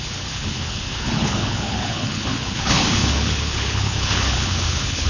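Industrial noise around a drum-filling machine for motor oil: a steady low hum and rumble, with a loud hiss that starts suddenly about two and a half seconds in.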